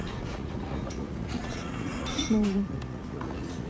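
Tableware clinking: cutlery, plates and glasses being handled, over a steady low background hum. A short voice comes in about two and a half seconds in.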